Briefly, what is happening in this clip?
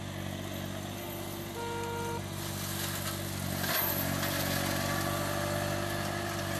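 Green Climber LV600 remote-controlled slope mower running steadily under load, its Kohler engine and forestry mulching head shredding dense brush.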